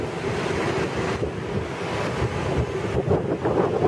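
Bombardier M7 electric multiple unit at the platform, its onboard equipment giving a steady hum, with wind buffeting the microphone.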